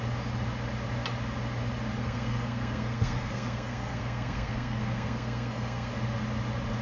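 Microwave oven running with a steady hum and fan noise, heating the chunky lure plastic. A faint click comes about half a second in.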